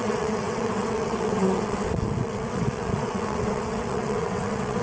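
Honey bees buzzing steadily in an open hive, with a couple of brief louder buzzes about two and three seconds in as bees fly close.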